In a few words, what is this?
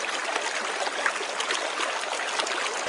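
bird, river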